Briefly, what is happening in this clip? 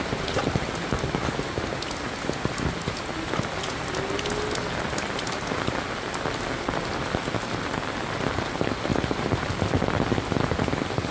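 Steady rain falling on roofs, leaves and wet ground.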